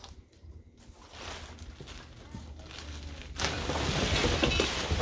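Plastic wrapping rustling and crinkling around a stroller wagon being lifted out of its cardboard shipping box, getting much louder and denser in the last couple of seconds.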